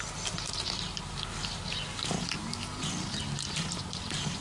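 A kitten crunching dry cat kibble: soft, irregular crisp crunches and clicks as it chews, the sharpest about two and a half seconds in.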